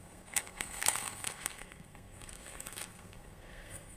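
Cotton wool being pulled from a roll and packed by hand into a small metal can, the base of a homemade alcohol stove: faint, irregular soft crackling rustles, busiest about half a second in.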